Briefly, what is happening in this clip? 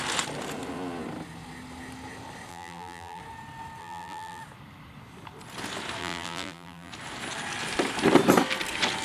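Yarbo tracked yard robot with its S1 attachment driving over an uncut lawn: electric drive motors whining and tracks crackling through the grass, rising and falling as it moves.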